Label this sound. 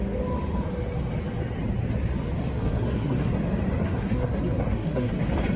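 freight train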